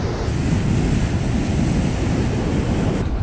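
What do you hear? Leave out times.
Wind buffeting the microphone over surf breaking on the beach.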